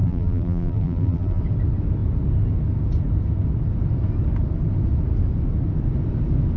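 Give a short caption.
Steady low cabin rumble of an Airbus A350-900 on final approach: its Rolls-Royce Trent XWB engines and the airflow, heard from a window seat by the wing, with a few faint clicks.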